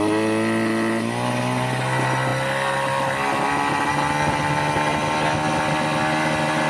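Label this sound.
outboard motor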